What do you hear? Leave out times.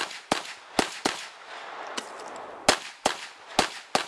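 Strings of rapid handgun shots, many fired in quick pairs.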